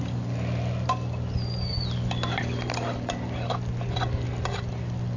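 Metal spoon scraping and tapping inside a tin can as canned mushroom gravy is scooped out into a cast-iron Dutch oven of stew: scattered light clicks and scrapes over a steady low hum, with a brief high squeak about one and a half seconds in.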